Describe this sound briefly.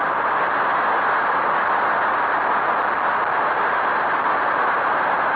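Steady rush of wind and road noise on an onboard camera riding a Skyteam Monkey 125 cc motorcycle at speed, with no clear engine note standing out.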